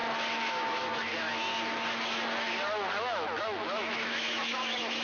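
CB radio speaker receiving skip on a crowded channel: garbled, overlapping voices under heavy static, with steady whistling tones from clashing signals running through them.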